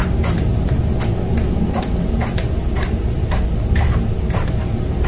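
Paper pages of a workbook being flipped quickly, heard as faint, irregular paper ticks and flicks about two or three a second, in sped-up footage.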